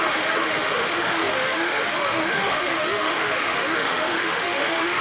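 Steady hum of a car's climate-control blower running at full inside the cabin.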